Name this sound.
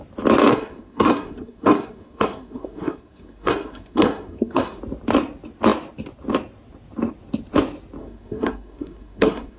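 chewing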